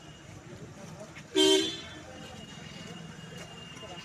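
A single short vehicle horn honk about one and a half seconds in, much louder than everything else, over a low background murmur of voices.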